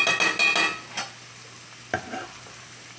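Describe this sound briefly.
Skillet of potato, onion and jalapeno breakfast hash sizzling steadily.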